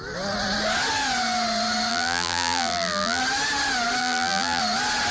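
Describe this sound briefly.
FPV quadcopter's brushless motors whining, the pitch rising and falling as the throttle changes.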